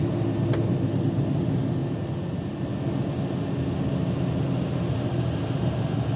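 Aircraft cabin noise during the landing roll on the runway: a steady, loud low rumble of engines and wheels, heard from inside the cabin.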